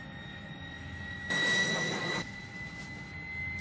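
Jet engine whine: a steady high tone that rises slightly in pitch. About halfway through, a louder rush lasts roughly a second.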